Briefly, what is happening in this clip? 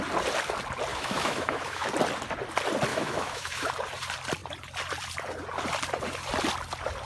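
A person wading through shallow muddy water.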